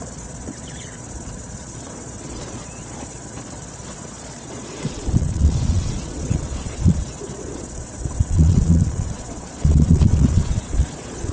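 A steady, high-pitched chorus of insects trilling. In the second half, irregular low rumbles and bumps come and go, loudest a little before the end.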